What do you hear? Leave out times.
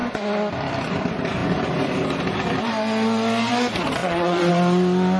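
Ford Escort RS Cosworth WRC rally cars' turbocharged four-cylinder engines revving hard through corners, the pitch climbing and dropping through several gear changes. The sound cuts abruptly from one car to the next.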